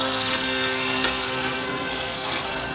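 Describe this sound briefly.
Small fixed-wing UAV's propeller motor at full throttle for a hand launch.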